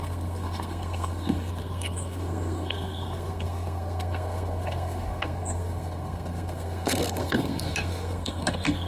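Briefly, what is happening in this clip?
Scattered metallic clinks and taps of tools and parts as a chainsaw's clutch is screwed back on.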